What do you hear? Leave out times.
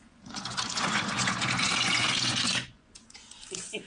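Battery-powered wooden toy train engine running with a whirring motor, its wheels rattling over the wooden track.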